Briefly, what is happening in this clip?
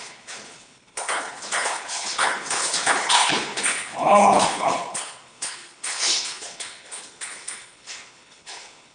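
Table tennis ball clicking off rubber paddles and the table top in quick exchanges.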